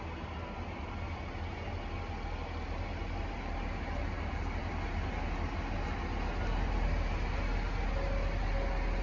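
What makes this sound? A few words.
diesel railcar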